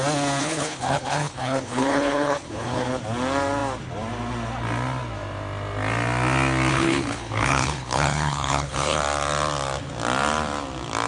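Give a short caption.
Enduro dirt bike engine revving hard in quick repeated bursts, pitch rising and falling as the throttle is opened and shut again and again, over a steadier low engine drone.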